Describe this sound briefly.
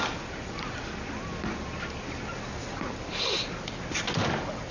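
Interior door being opened and shut.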